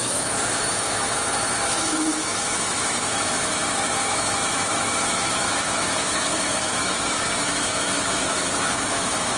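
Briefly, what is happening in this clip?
Wood-Mizer LT50 band sawmill running, its band blade sawing lengthwise through a log.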